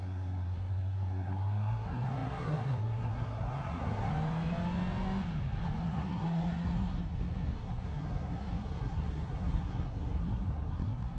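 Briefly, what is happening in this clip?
Motorcycle engine idling steadily.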